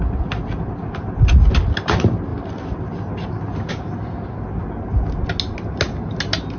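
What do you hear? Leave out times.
Plastic toy-gun bipod being handled: irregular clicks and taps as its spring-loaded legs are folded and unfolded, with a few dull knocks.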